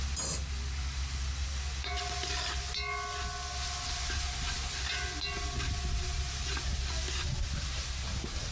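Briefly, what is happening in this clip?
A spoon stirring and scraping in a metal cooking pot of seasonings simmering in oil. Its clinks set the pot ringing briefly several times, over a light sizzle and a steady low hum.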